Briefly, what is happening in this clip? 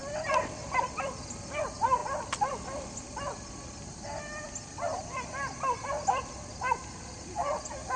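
A pack of rabbit hounds baying in chorus at a distance, giving tongue while running a rabbit's track through brush.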